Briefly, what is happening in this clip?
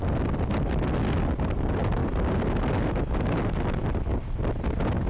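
Loud, gusting wind buffeting on the microphone of a camera riding on a moving BMW K1200R Sport motorcycle, with the bike's inline-four engine running at road speed underneath.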